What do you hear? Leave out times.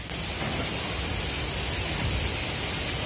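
Steady wind rush on the microphone of a moving motorcycle: a hiss over a low, fluctuating buffeting rumble.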